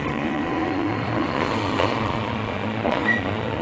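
Backhoe loader's diesel engine running steadily under load as the bucket digs and lifts soil out of a trench, with a couple of short knocks from the bucket about halfway through and near the end.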